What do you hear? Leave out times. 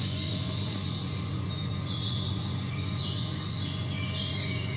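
Steady low hum of room machinery.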